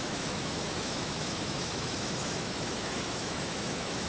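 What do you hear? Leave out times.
Steady outdoor hiss with a thin, high insect trill in the background.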